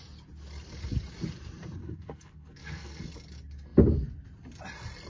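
Boat's engine running with a low steady hum under an intermittent hiss, broken by a few dull thumps; the loudest thump comes about three and a half seconds in.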